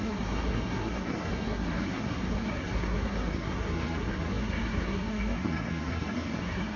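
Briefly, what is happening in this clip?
Eurocopter EC135 twin-turbine helicopter running, heard from inside the cabin.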